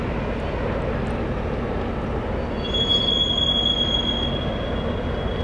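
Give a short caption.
A rotary railcar dumper tipping coal cars, heard as a steady low rumble.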